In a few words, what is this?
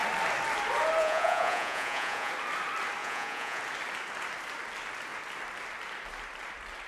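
audience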